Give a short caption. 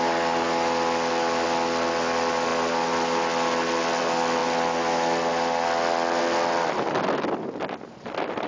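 Airboat engine and propeller running steadily at speed.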